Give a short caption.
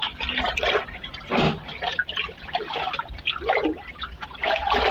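A hand stirring water in a plastic drum, dissolving a powder into it: irregular sloshing and splashing swishes.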